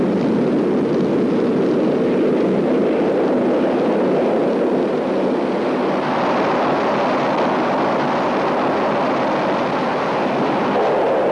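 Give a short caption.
Steady roar of Fiat G.91 jet fighters' engines in flight, with no single blasts standing out.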